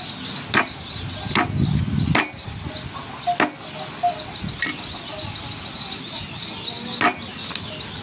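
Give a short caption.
Heavy cleaver chopping raw chicken on a wooden chopping board.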